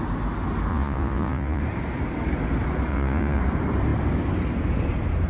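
Road traffic going by on a multi-lane street: a steady noise of car tyres and engines that swells slightly in the middle as vehicles pass.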